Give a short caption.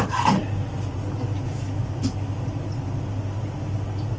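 Chef's knife cutting squid on a wooden cutting board.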